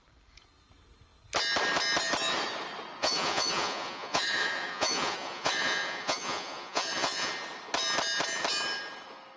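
Glock 26 Gen 4 9mm pistol firing a long string of shots in quick groups, starting about a second in and stopping about eight and a half seconds in. After the last shot a steady ringing tone lingers.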